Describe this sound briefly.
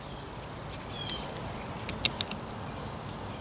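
Cox .049 glow engine with a 5x4 prop.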